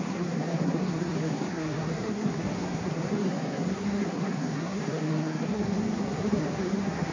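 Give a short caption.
A motorboat's engine runs steadily under way, a low hum over a broad rushing noise.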